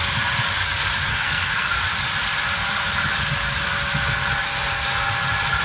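Several Fleischmann model trains running at once around the layout: a steady rolling rumble of wheels on the track, with a thin steady hum over it.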